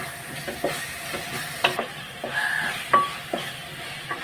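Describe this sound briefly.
Wooden spatula stirring and scraping a thick onion and spice paste frying in oil in a metal pressure-cooker pot.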